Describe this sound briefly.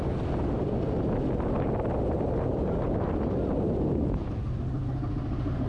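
Wind buffeting the microphone over the steady drone of a trawler's engine and the rush of sea wash along the hull.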